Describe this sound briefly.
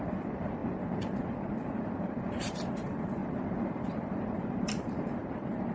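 Steady background noise, like room tone, with a few faint clicks scattered through it.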